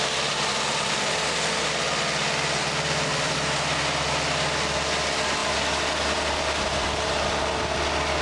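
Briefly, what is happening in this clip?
Zetor tractor diesel engine running steadily under load while ploughing.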